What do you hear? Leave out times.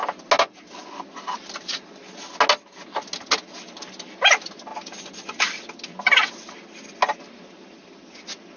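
Wooden step boards being handled and set onto a glued wooden stair frame: a string of separate knocks and taps of wood on wood.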